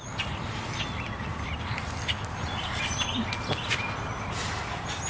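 Ford Mustang GT's 5.0 V8 idling with a steady low rumble through a Roush exhaust with the resonator deleted. Birds chirp briefly over it.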